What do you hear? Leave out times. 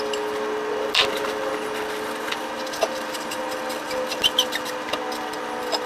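Light metallic clicks from hands working a crankshaft in a two-stroke engine's bottom crankcase half.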